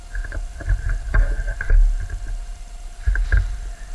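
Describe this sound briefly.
Rubbing and bumping handling noise on a small camera mounted on an airsoft rifle.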